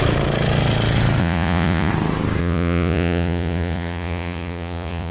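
Eurocopter BO-105 helicopter's rotor and twin turbines passing overhead, loudest in the first second or two, then fading as it moves away.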